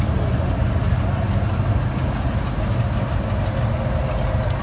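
Steady low mechanical drone with a fainter higher hum, and a few faint light clicks near the end.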